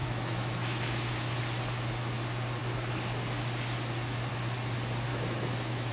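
Steady hiss with a constant low hum, the background noise of the room and recording, with a few faint rustles of the nylon parachute container as hands work the bridle into it.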